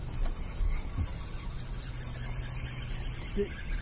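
A steady low mechanical hum under a hiss, with two dull low thumps about a second in and a brief pitched sound near the end.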